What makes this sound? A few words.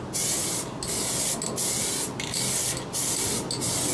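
spray can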